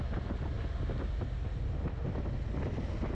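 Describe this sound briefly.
A car driving, with steady wind noise on the microphone over the road and engine sound.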